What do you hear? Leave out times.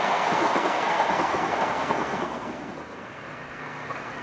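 First Great Western InterCity 125 High Speed Trains passing one after another.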